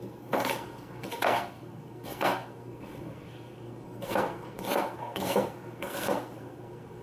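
Kitchen knife chopping a small onion on a cutting board: about eight separate, irregularly spaced knife strikes on the board.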